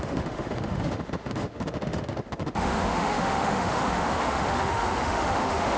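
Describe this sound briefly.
Highway road and wind noise while driving close alongside a semi tractor-trailer at speed.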